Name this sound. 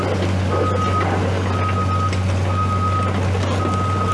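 excavator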